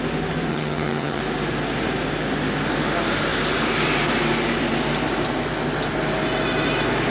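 Steady rushing noise of a car driving in traffic, heard from inside the car, over a low electrical hum on the recording.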